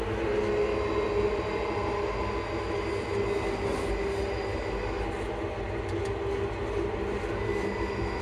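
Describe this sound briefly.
ScotRail Class 334 electric multiple unit running between stations, heard at the gangway between carriages: the traction motors whine in several steady tones over a loud, continuous low rumble from the wheels and bogies.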